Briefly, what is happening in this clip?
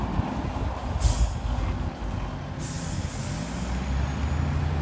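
Sheffield Supertram light-rail tram approaching and passing close by, building to a loud rumble with sharp wheel clicks as it crosses the track joints and points.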